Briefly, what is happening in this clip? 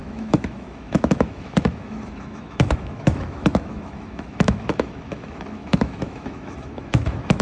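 Fireworks going off in an irregular series of sharp bangs, sometimes several in quick succession, over a steady background din.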